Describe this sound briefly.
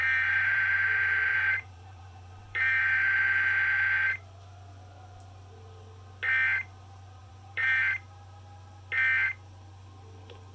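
Emergency Alert System SAME data bursts played over a radio broadcast.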